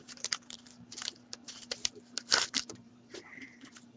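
Foil wrapper of a hockey card pack being torn open and crinkled by hand: a run of quick, sharp crackles that thins out after about three seconds.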